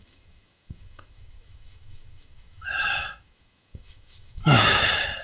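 A man's breath noises close to the microphone, with two short voiced sighs, the second, longer one falling in pitch near the end.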